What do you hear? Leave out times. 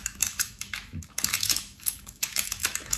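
Plastic packaging of a wax melt crinkling and crackling as it is handled and picked at with long fingernails, a dense run of quick irregular clicks.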